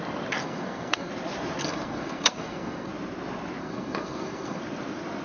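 Steady background noise at a street-food cooking stall with lit gas burners, broken by a few sharp clicks of cookware; the loudest click comes about two and a half seconds in.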